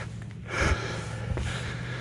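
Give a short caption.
Heavy, rapid breathing of a person out of breath from hiking uphill at about 6,000 feet.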